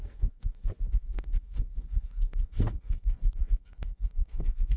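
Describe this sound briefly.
Quick, irregular footsteps with brush and twigs crackling, as a person walks briskly through dry scrub with a body-worn microphone picking up heavy thumps.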